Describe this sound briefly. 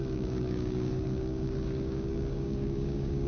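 Racing go-kart engine at high revs, heard from on board. Its pitch dips each time the kart slows for a corner and climbs again as it accelerates down the straights.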